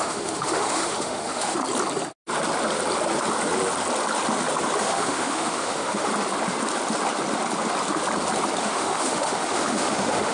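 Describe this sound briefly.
Stream water flowing steadily, a continuous rushing.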